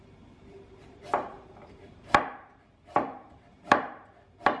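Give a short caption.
Chef's knife slicing a carrot into rounds on a wooden cutting board.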